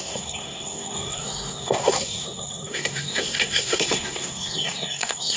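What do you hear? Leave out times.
Small birds chirping over and over with short, quick downward-sliding calls, with a few light clicks and knocks of a plastic spray bottle being handled.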